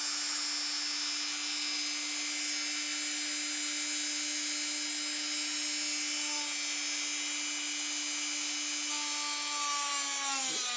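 High-speed rotary tool spinning an emery sanding drum, a steady whine. About nine and a half seconds in, its pitch drops and the sound gets a little louder as a wooden dowel is fed against the drum to sand a flat on it.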